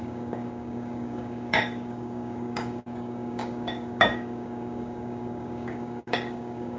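A spoon clinking against a glass mixing bowl about four times while stirring hot water into cornmeal for hot water cornbread, over a steady low hum.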